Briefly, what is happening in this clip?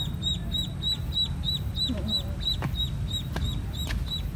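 A live duckling used as fishing bait, peeping.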